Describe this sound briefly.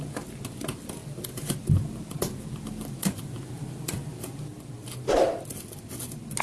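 Metal hobby-knife blade and tweezers clicking, tapping and scraping against a hard floor while picking through the charred remains of a burnt SD card, with scattered sharp clicks.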